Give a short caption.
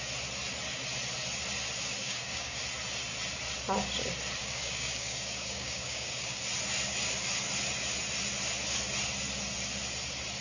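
Steady hiss over a faint low hum: room tone and recording noise.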